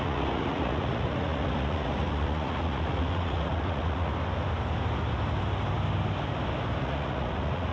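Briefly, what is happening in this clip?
Steady road traffic on a busy multi-lane highway: a continuous wash of tyre and engine noise from passing cars, buses and trucks, with low engine hum rising and falling as heavy vehicles go by.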